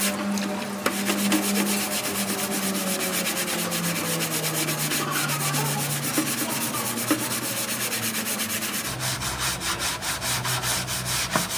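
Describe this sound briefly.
Hand wet-sanding of body filler on a car fender with a sanding block: quick, continuous back-and-forth rubbing strokes of abrasive on the wet filler, broken by a few short pauses.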